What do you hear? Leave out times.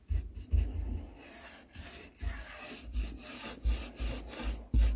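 Paintbrush scrubbing acrylic paint onto cork track underlay on a wooden baseboard.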